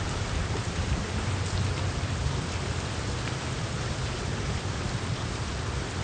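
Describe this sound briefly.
Steady rain falling: an even hiss with a low rumble underneath.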